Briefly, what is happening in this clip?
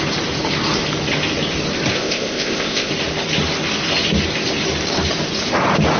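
Flour shaken from a bag and patted by hand onto raw liver in a ceramic bowl: faint soft rustling and a few light taps over a steady light crackle.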